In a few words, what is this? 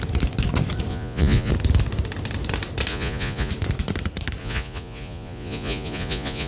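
crinkling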